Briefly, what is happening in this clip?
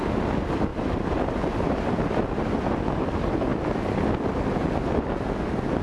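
Steady wind rushing over a vehicle-mounted GoPro's microphone at road speed, mixed with the rumble of tyres and traffic.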